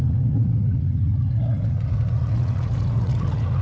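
Yamaha outboard motor idling, a steady low hum that holds one even pitch.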